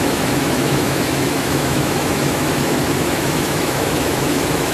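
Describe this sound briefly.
Heavy rain falling in a steady downpour, an even, unbroken hiss of water.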